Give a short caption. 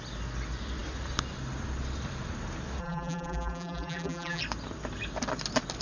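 Old Dutch Capuchine pigeons flapping and rustling their wings and scuffling on a wooden board as one mounts the other to mate. The sound comes in two bouts of quick, sharp clatters.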